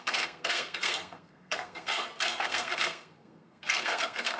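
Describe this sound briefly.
Dried coconut grated by hand on a flat round stainless-steel grater plate: rasping strokes in short runs with pauses between them.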